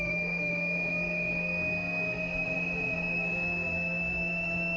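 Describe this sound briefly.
Simulated VVVF train inverter whine in 60-pulse synchronous mode, its pitch rising slowly and steadily as the simulated train accelerates. Under it run a steady low hum and a hiss.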